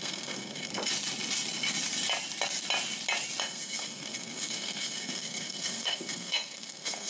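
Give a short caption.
Thai kua kling curry paste sizzling in a little oil in a metal frying pan while a metal spatula stirs it and scrapes the pan; the paste is being fried until fragrant.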